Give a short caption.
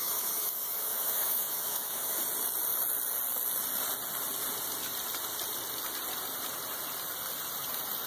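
HO scale model freight train running along the track close by.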